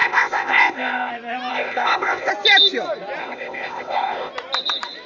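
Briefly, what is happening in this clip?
Several indistinct voices of players and spectators calling out and chattering at once across a football pitch.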